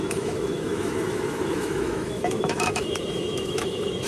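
Steady low street rumble with a few light metal clinks as the pan is greased and the cup is handled. Near the end a loud sizzle starts as beaten egg is poured into the hot oiled iron pan.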